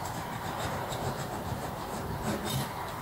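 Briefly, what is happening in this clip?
Knife sawing horizontally through a baked cake to slice off its domed top crust: faint, repeated rasping strokes.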